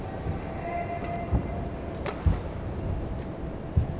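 Indoor badminton arena ambience between rallies, with a few soft low thuds and one sharp click a little over two seconds in.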